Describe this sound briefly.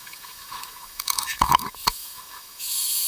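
Scuba diver's regulator breathing, heard underwater through the camera housing.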